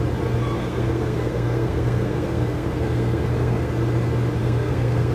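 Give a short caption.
Steady low hum with an even background hiss and no distinct events: room tone.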